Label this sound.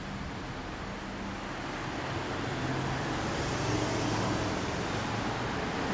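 motorcycle engine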